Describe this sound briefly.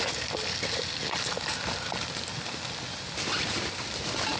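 Chopped onion frying in oil in a frying pan: a steady sizzle, broken by irregular sharp clicks and scrapes of the food being stirred in the pan.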